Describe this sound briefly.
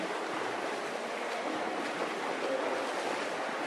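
Steady rushing of waterfalls, an even hiss of falling water that does not let up.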